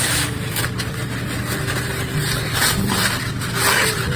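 Dry angel hair pasta being snapped by hand out of its cardboard box: a few short, brittle cracks and rustles, the loudest about three and four seconds in, with broken pieces dropping into a glass bowl.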